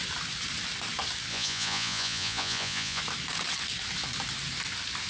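Light rain falling, with scattered irregular drops pattering faintly on leaves.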